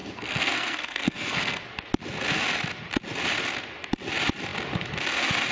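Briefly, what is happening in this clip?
Fireworks firing from the ground and bursting overhead in quick succession: many sharp bangs throughout.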